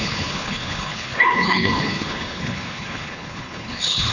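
Boxing sparring in a ring: a punch landing with a sharp thud about one and a half seconds in, followed by short high squeaks, like shoes twisting on the ring canvas, and another brief squeak near the end.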